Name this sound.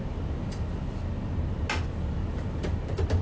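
yawn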